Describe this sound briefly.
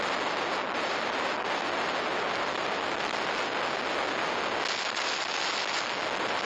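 Steady wind rush buffeting the microphone of a dashcam on a moving motorcycle, with road and engine noise buried under it.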